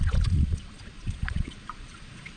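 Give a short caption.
Kayak drifting on a river.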